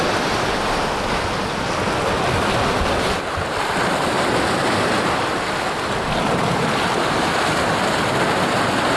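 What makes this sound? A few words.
ocean waves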